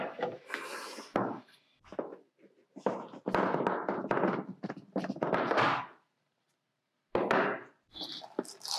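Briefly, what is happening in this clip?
A cardboard keyboard box being handled and opened: scraping and sliding noises with thunks as it is turned and set down on the desk.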